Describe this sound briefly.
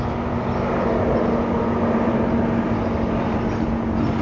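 Federal Signal STL-10 outdoor warning siren winding down after its blast, its low tones slowly sinking as the rotor coasts.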